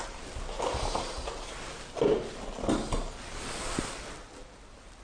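Light handling noises as a pair of trail running shoes is shifted and set down on a table: soft rustling with a few dull knocks, the clearest about two seconds in.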